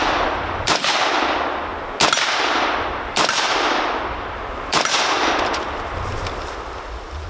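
A 7.62 rifle fired five times, one shot about every second and a quarter, each shot followed by a long echo fading away. A few faint clicks follow near the end.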